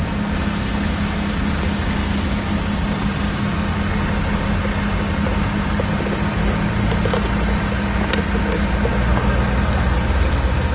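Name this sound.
engine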